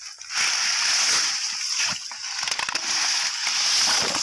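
Grass rustling and muddy water sloshing and crackling as a white PVC-pipe eel trap is worked loose and pulled up out of the swamp; the loud, noisy rustling starts about half a second in.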